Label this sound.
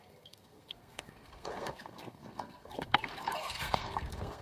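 pouring water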